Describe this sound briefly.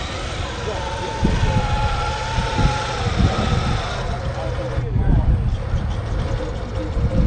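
Several people talking in the background outdoors, over a steady low rumble.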